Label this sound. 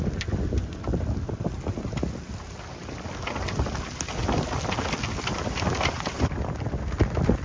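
wind and rain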